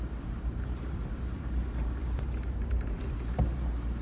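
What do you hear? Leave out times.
Steady low road and engine rumble heard inside a moving car's cabin.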